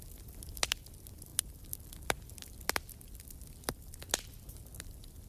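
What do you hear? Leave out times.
Burning coal fire crackling: sharp pops at irregular intervals, several of them close together in pairs, over a steady low rumble.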